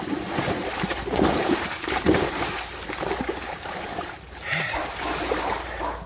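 A person's body splashing and sloshing in a shallow muddy puddle while flopping and wriggling on the belly, with two heavier splashes about a second and a half and two seconds in.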